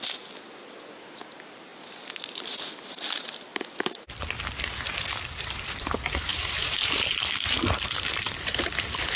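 Young mugwort being cut and pulled by hand: crisp crackling and tearing of stems and leaves. A few scattered clicks at first, then dense, continuous crackling from about halfway on.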